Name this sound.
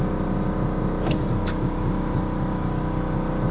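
vacuum pump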